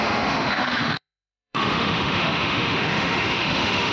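Steady drone of a Hydra crane's diesel engine working under load as it hoists a waterlogged car. The sound cuts out completely for about half a second just over a second in, then resumes unchanged.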